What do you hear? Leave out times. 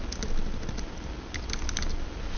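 Computer keyboard typing: a run of light, irregular key clicks in short bursts as a phrase is typed.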